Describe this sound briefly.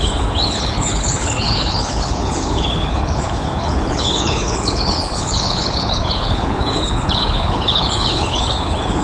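Birds chirping and twittering over a steady background hiss.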